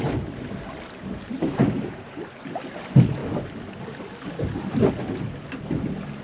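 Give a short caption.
Waves slapping irregularly against the side of a small boat's hull, with wind on the microphone.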